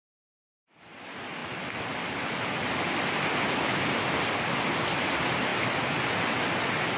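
Muddy floodwater rushing, a steady dense rush of water that fades in about half a second in.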